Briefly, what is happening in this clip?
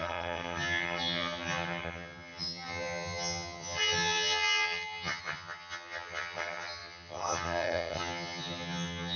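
Indoor basketball game: a ball bouncing on the hardwood court and players' shoes, with voices shouting.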